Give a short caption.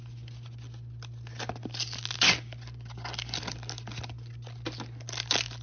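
Pokémon Evolving Skies card pack being torn open by hand.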